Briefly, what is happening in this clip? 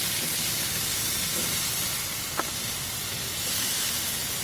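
Burgers, ribs and chicken wings sizzling on a barbecue grill grate.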